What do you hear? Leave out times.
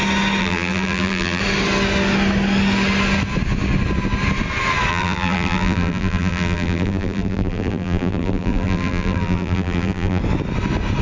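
Electric rotary buffer running with a pad and cutting compound against a sailboat's fiberglass hull, compounding oxidized gelcoat: a steady motor hum with a whine that wavers up and down in pitch.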